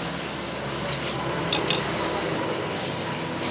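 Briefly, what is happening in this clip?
Steady traffic noise from a busy street, with a few clinks of utensils against bowls.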